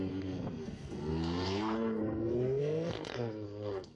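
Alfa Romeo Stelvio SUV engine revving hard as the car accelerates and slides on snow. The pitch climbs steadily for about two seconds, then drops, and the sound fades near the end as the car pulls away.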